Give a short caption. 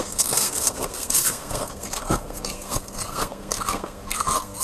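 Metal spoon scraping and digging into thick freezer frost: a dense run of crunches and crackles, with three longer scrapes.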